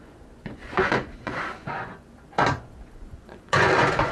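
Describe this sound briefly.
Metal baking sheet clattering as it is lifted off a glass-top stove.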